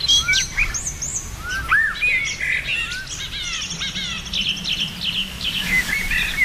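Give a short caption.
Birds chirping, with many quick, high rising and falling calls throughout.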